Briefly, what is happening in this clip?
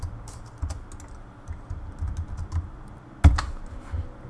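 Computer keyboard keys and clicks tapped irregularly.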